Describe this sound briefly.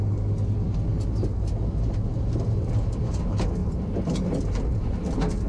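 A Pro Mod 1967 Mustang's race engine running at low speed, heard loud from inside the open cockpit.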